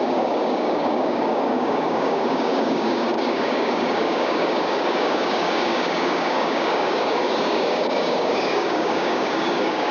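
Steady rushing roar of wind and water in the Maelstrom boat ride's stormy-sea scene, unbroken and even in level throughout.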